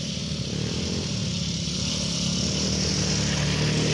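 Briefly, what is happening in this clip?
Small ATV engines of up to 250 cc running and revving, their pitch rising and falling with the throttle.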